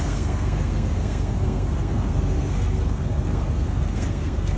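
A river boat's engine running steadily under the rush of water past the hull, with wind buffeting the microphone.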